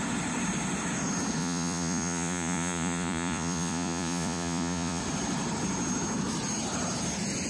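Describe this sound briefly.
Eurocopter EC130 helicopter running on the ground with its turboshaft engine on and main rotor turning, a loud steady rotor and engine noise under a constant high turbine whine.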